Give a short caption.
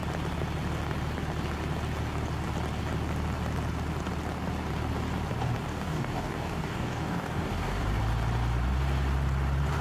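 John Deere tractor's diesel engine running steadily, driving a PTO-mounted forage chopper, with rain falling.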